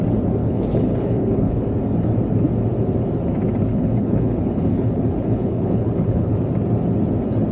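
Steady low hum of shop machinery, with a few faint metallic clicks from a hex key turning the ball nut locking screw on a CNC knee mill's quill drive, and one sharper click near the end.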